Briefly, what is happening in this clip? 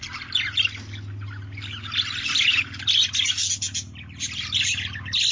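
Budgerigars chattering and calling continuously, a dense flock of rapid high-pitched calls.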